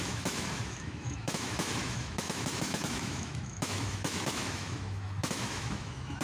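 Fireworks display: aerial shells bursting in a rapid, irregular series of sharp bangs, several clearly louder than the rest, over steady crackling.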